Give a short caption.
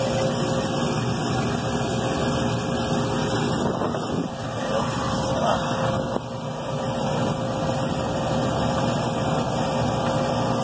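Steady mechanical hum with a few fixed tones, from running refrigeration equipment on the site.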